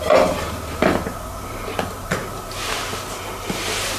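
Handling noise from a small hard object turned over in the hands: a handful of sharp clicks and knocks, the loudest about a third of a second in, with a brief soft rustle near three seconds.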